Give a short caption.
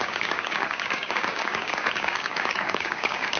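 Theatre audience applauding, dense many-handed clapping that holds steady without a break.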